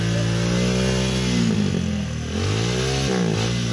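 Motorcycle engine being revved while standing still: the engine note is held high for about two seconds, drops back, then is blipped up twice more in quick succession near the end.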